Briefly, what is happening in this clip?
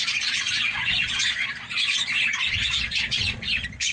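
Budgerigars chirping rapidly and continuously.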